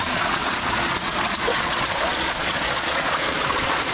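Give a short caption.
A small waterfall spilling over limestone rock into a spring pool: a steady rush of splashing water.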